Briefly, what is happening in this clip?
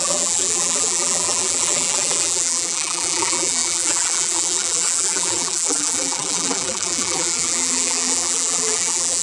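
JCB 3DX backhoe loader's diesel engine running steadily.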